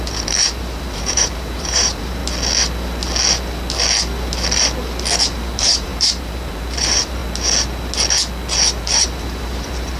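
Small hand file rasping across the end of a piston ring for a Kohler K241 Magnum 10 engine, in short strokes of about two a second, some seventeen in all, stopping just after nine seconds. The ring end is being filed to open up the ring end gap.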